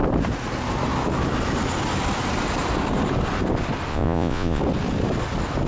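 Road traffic: several cars driving past close by, their engines and tyres making a steady noise with a low rumble.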